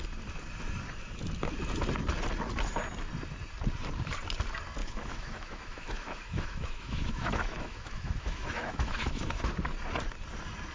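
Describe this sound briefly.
Mountain bike descending a rocky, loose dirt trail: tyres crunching over dirt and stones and the bike rattling over bumps in frequent irregular knocks, under a steady rumble of wind on the camera microphone.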